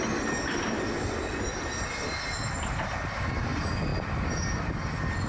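Steady low rumble of distant traffic, with faint thin high-pitched squeals scattered through it.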